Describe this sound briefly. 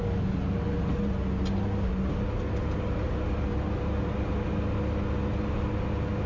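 Sherp amphibious ATV's diesel engine and drivetrain running steadily under load, heard from inside the cab, a constant drone with a steady whine, while it drives across broken ice and shallow water.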